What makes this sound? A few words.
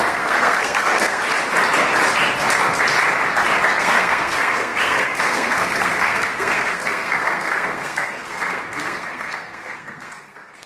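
applause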